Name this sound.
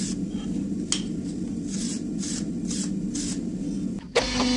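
wire brush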